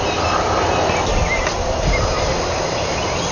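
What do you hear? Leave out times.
Outdoor ambience: a steady low rumble of wind on the microphone with scattered faint, short bird chirps.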